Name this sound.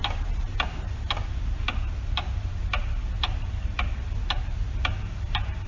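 clock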